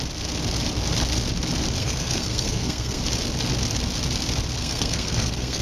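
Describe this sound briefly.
First-generation Seat Leon (1M) driving steadily: low engine and road rumble under an even hiss of tyre and wind noise.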